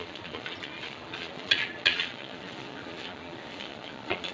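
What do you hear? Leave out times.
Nasi goreng (fried rice) stir-frying in a large wok: a steady sizzle.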